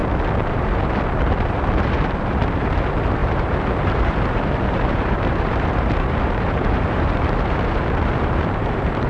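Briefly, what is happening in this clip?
Steady wind buffeting the microphone aboard a motorboat under way, a constant loud rush mixed with the sound of the boat running through the water.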